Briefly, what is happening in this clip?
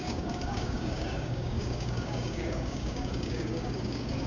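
Busy traditional street-market ambience: indistinct voices of shoppers and vendors over a steady low rumble.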